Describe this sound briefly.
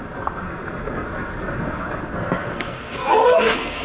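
Steady rush of moving river water.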